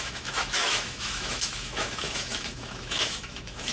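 A shoulder tote bag being handled and opened: short rustling, clicking handling sounds, the loudest about a second in, with a few fainter ones later.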